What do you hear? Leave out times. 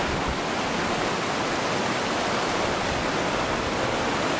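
Steady rush of a cascading mountain stream: an even, unbroken hiss of water.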